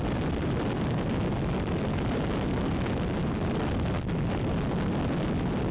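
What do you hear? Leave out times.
Loud, steady wind rush on a Can-Am-mounted camera's microphone at road speed, mixed with the Can-Am running underneath.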